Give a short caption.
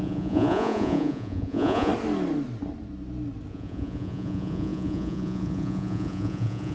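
Audi R8's 5.2-litre V10 through a freshly installed Rev9 titanium exhaust, idling steadily and blipped by the throttle. Four pairs of quick revs each rise and drop back to idle, the third pair softer than the rest.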